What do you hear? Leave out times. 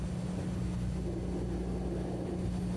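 A steady, loud droning hum with a rushing noise and one unchanging low tone.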